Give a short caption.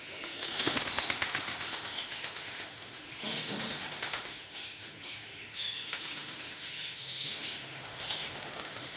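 Domestic pigeons cooing softly.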